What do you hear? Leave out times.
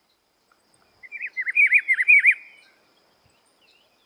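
Rufous-browed peppershrike (pitiguari) singing.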